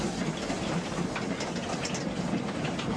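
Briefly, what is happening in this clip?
A Hudswell Clarke side tank steam locomotive and its train of goods wagons passing close by on the adjacent track.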